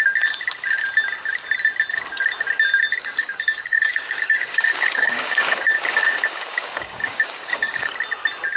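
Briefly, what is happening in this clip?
Small bell on a hunting hound jingling steadily as the dog works through the brush.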